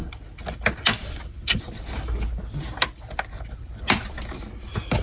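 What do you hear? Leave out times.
The plastic air cleaner housing of a 2008 Ford Focus is pressed down into place and its latches are snapped shut: a string of sharp plastic clicks and knocks.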